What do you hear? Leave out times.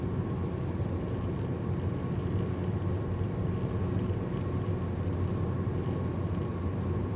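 Car cruising at highway speed, heard from inside the cabin: a steady low drone of tyre and engine noise that stays even throughout.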